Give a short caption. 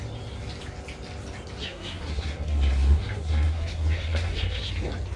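French bulldog puppies eating dry kibble from a bowl: irregular small crunches and clicks of chewing, with a low rumble underneath.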